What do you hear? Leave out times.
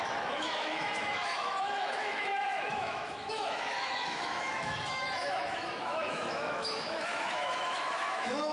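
Basketball bouncing on a hardwood gym floor during play, with many short impacts over a steady mix of voices from players and spectators, echoing in a large gym.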